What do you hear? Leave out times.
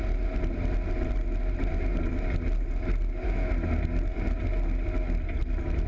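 Polaris RZR side-by-side's engine running as it drives a rough dirt trail, its pitch rising and falling with the throttle over a heavy low rumble.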